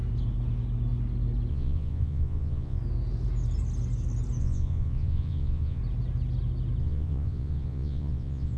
Pelouse Lamartine, Aix-les-Bains, France - Parc périurbain
Sous un résineux de la pelouse arborée, on retrouve les oiseaux caractéristiques des parcs et jardins, le bavard serin cini et le modulent verdier. Enrobage grave des bruits de moteurs, bateaux, motos, avions .... cette pelouse va servir de camping pour le festival Musilac. Elle est très fréquentée comme lieu de détente.
2 July 2022, 10:40